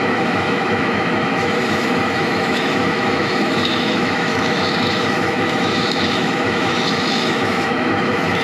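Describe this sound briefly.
Small lathe motor running steadily with a whine, while sandpaper is held against a wood-inlay ring turning on the lathe mandrel, adding a hiss that comes and goes as the paper presses on and lifts off.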